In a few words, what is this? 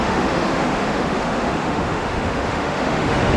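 sea waves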